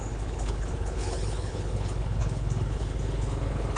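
An engine running steadily with a low hum, with a sharp click near the end.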